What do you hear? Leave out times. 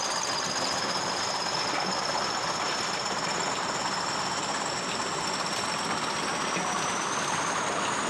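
A pair of Class 20 diesel locomotives working hard as they pull a passenger train away, their English Electric engines running under load.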